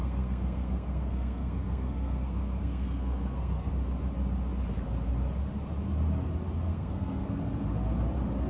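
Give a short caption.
Inside a 2017 Gillig BRT 40-foot transit bus under way: steady low engine and road drone.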